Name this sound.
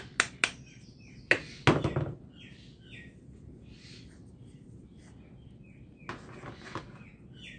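plastic toy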